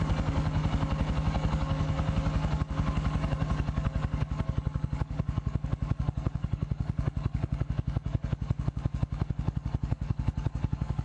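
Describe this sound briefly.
2006 Husqvarna TE 610's single-cylinder four-stroke engine idling steadily through an aftermarket LeoVince exhaust, warming up, with an even run of firing pulses.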